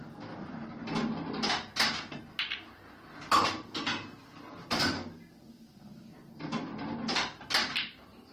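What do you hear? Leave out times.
Pool balls clacking through a run of shots: the cue tip striking the cue ball and balls colliding, heard as many sharp knocks in quick clusters. Between them is a low rumble of balls rolling and of potted balls dropping into the table.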